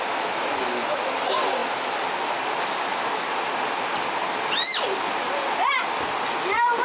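Steady rushing of running water throughout, with two short high calls from a child a little past the middle and children's voices starting just before the end.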